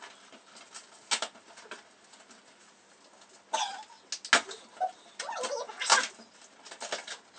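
Knife cutting through layers of packing tape on a cardboard mystery box: uneven scratching, slicing and tearing sounds in short bursts, with the box rustling and shifting.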